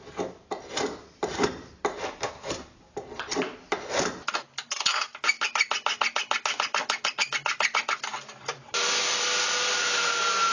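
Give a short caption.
Hand file rasping across a mahogany knife handle, fast back-and-forth strokes in runs with short pauses between.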